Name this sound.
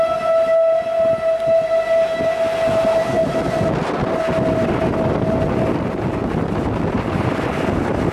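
tornado siren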